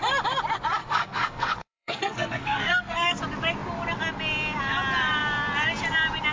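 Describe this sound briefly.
Several women talking over one another and laughing inside a moving car, over the car's steady low road and engine rumble.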